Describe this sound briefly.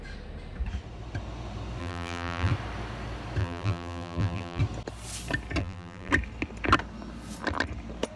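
Amplified pickup from a small microphone placed in the ear canal: a steady low rumble.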